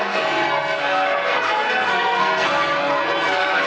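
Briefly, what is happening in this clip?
A ring of twelve church bells ringing changes, loud and close in the belfry: an unbroken stream of bell strikes, each round stepping down in pitch from treble to tenor and repeating.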